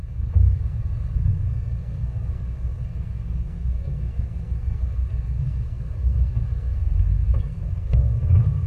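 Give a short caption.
Low rumble of a Jeep Wrangler JK's engine and drivetrain crawling over rock, picked up through a hood-mounted camera, swelling and easing several times with a few sharp knocks.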